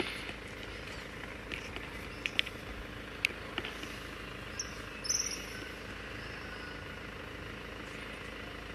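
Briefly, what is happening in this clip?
Outdoor ambience: a steady low background rumble with a few faint high chirps and scattered light clicks.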